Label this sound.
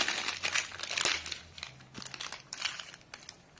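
plastic bag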